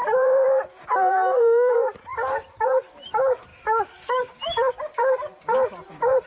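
Two penned coonhounds bawling and barking. Long drawn-out hound bawls come first, then a run of short chop barks about twice a second, with a longer bawl near the end.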